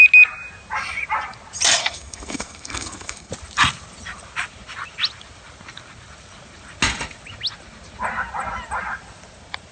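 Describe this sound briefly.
An English Pointer sniffing hard while working scent.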